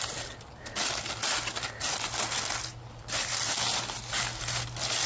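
Dry fallen leaves crunching and rustling in irregular bursts: a few separate crackles in the first half, then a denser run of rustling after the middle.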